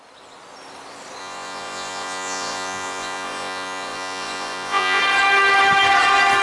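Horn of an approaching BR232 'Ludmiła' diesel locomotive, sounded as one long blast starting about four and a half seconds in: the Rp1 'attention' warning signal. Before it comes the faint steady rumble of the oncoming train.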